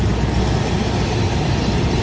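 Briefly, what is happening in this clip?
Diesel-electric locomotive (Alsthom, No. 4221) of a departing train running past with a deep, steady engine drone.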